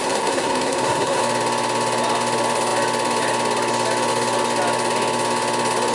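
Film projector running: its mechanism makes a rapid, even clatter over a steady tone, with no change in level.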